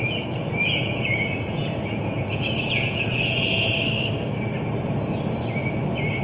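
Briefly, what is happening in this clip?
Songbirds singing in several short trilling and chirping phrases over steady low outdoor background noise.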